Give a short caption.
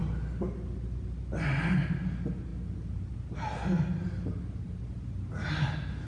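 A man breathing hard through a set of leg raises.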